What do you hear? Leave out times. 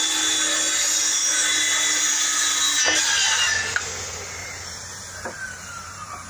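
A few light knocks.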